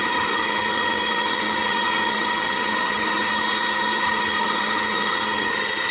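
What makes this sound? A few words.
meat grinder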